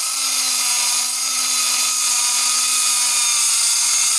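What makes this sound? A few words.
angle grinder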